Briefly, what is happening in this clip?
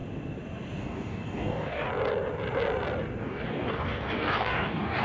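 Jet engines of an F/A-18D Hornet taking off and climbing away: a steady roar that grows louder through the clip.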